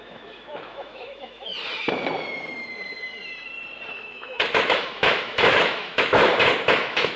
Haaksbergen, Nederland - New Years Eve 1988-1989
I was going through a box of old cassettes when I found this low fidelity recording I made on new years eve 1988 from my bedroom window when still living at my parents place.
I don't know the recording specs anymore. It was a consumer cassette player with two completely different mics.
1 January 1989, 00:05